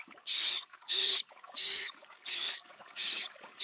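Water splashing in short, evenly spaced bursts, about six in all, as hands wash a baby monkey in a tub of foamy water, with a trickle between them.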